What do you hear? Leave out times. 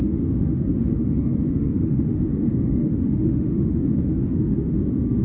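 Steady, low rumble inside the cabin of a Boeing 737-800 climbing out after takeoff: the noise of its CFM56-7B turbofan engines and the airflow, heard from a window seat behind the wing.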